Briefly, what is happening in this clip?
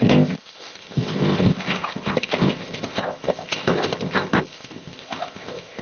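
Beech firewood logs knocking together and thudding onto the ground and woodpile as they are unloaded and stacked: a string of irregular wooden knocks with scuffing between them.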